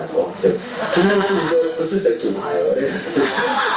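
A man talking into a microphone, with chuckling.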